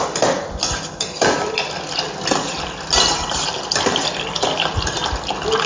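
Metal spoon stirring toor dal in a stainless steel bowl, clinking and scraping against its sides in irregular knocks, while water pours in from a jug.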